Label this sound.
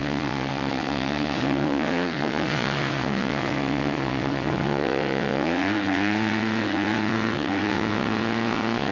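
scooter engine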